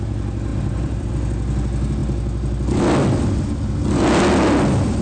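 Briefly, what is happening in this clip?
A 2013 Harley-Davidson Road Glide Custom's 103 cubic-inch V-twin is idling through upgraded aftermarket mufflers.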